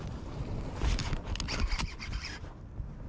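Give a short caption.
Handling noise: a jacket sleeve rubbing and knocking against the camera while an angler fights a hooked fish from a kayak.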